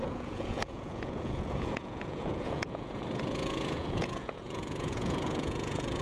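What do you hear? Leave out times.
A Coleman CT200U-EX mini bike's small single-cylinder four-stroke engine running under throttle on a dirt track, over a constant rush of noise.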